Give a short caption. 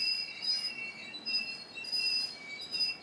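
Herzog tie train's cars rolling past, their steel wheels squealing against the rails in shrill, on-and-off high-pitched squeals over the rumble of the train.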